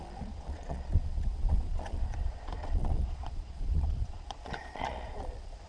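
Handling noise of RC battery leads being unplugged and multimeter probes clipped on: a few light clicks over an uneven low rumble.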